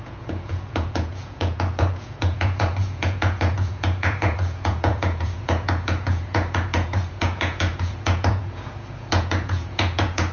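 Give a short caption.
Hands patting a ball of jowar (sorghum) dough flat into a thin round bhakri on a floured counter.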